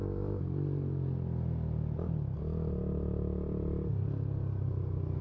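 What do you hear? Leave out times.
Motorcycle engines running while riding, the pitch rising and falling with the throttle, at times two engines at different pitches, with a few short clicks.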